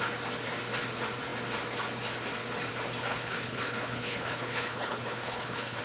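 Steady hum of a laundry machine running, with faint irregular clicks over it.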